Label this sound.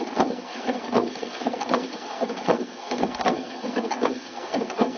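rowing boat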